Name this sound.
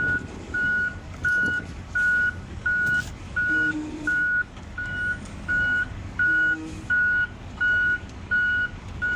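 backup alarm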